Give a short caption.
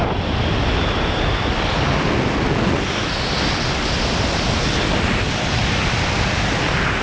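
Steady rushing wind noise from airflow over a helmet-mounted camera's microphone during a parachute descent under canopy.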